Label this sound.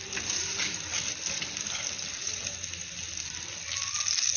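frying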